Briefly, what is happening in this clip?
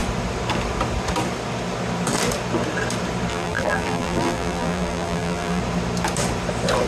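Irregular clicks and light clatter of plastic and metal electrical parts, such as contactors, wiring and screws, being handled and set down while a variable frequency drive is taken apart, over a steady low hum.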